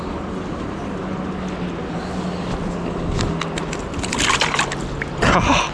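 A boat's motor running with a steady low drone, its pitch sagging slightly about halfway through. Near the end come scattered clicks and two loud rustling bursts.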